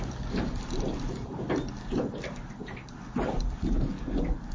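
Spinning reel being cranked to reel in a hooked blue catfish, with a short loud knock about four seconds in.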